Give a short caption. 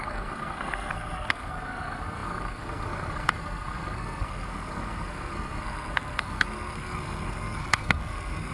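Go-kart engines running steadily.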